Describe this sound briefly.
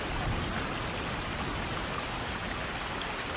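Heavy rain falling steadily.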